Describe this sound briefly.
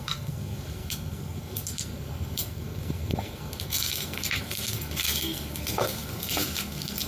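Wooden spatula stirring and tossing cooked rice in a nonstick frying pan.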